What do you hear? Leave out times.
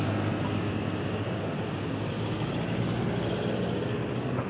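Steady city road traffic, vehicles passing with their engines running.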